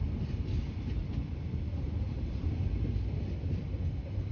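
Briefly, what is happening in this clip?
Container freight train wagons rolling steadily past: a continuous low rumble of steel wheels on rail, with rapid irregular clicks and clatter from the wheelsets and couplings.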